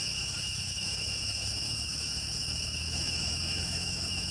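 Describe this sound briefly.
Steady chorus of night insects: several continuous high-pitched trills layered together.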